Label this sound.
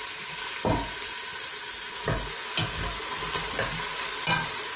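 frying onion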